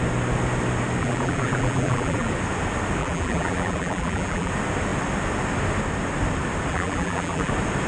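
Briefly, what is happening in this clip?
Steady rush of airflow over a wing-mounted camera on a single-engine piston plane in flight.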